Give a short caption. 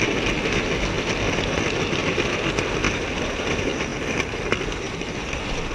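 Model railway wagon rolling along the track, heard from a camera riding in it: a steady rushing rumble of wheels on rails with scattered sharp clicks, slowly growing louder.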